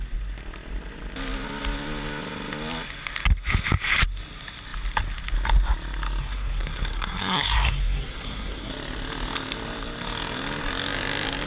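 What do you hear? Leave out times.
Dirt bike engine revving up and easing off over and over as it rides a rough dirt track, with wind rumbling on the helmet-mounted microphone.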